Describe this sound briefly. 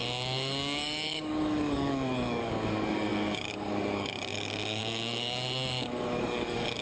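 IAME Reedster KF1 125 cc two-stroke kart engine running hard, its pitch climbing and dropping several times as the throttle is worked.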